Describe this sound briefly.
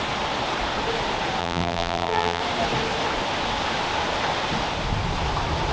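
Water rushing and splashing from the turning Great Laxey Wheel, a steady hiss.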